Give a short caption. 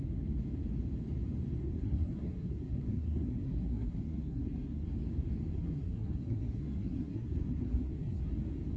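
Steady inside-cabin noise of a Boeing 737-800 on approach with flaps extended: an even low rumble of its CFM56 turbofan engines and the airflow over the airframe, with no distinct events.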